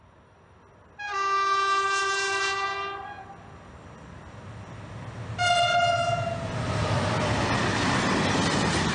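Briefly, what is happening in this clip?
Freight train horn.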